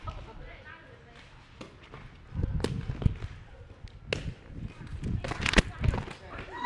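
Shuttlecock kicks in a rally: three sharp taps of a shoe on the shuttlecock, about a second and a half apart, mixed with thuds of players' feet on the hard court. Voices come in near the end.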